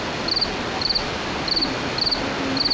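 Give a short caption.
A cricket chirping steadily.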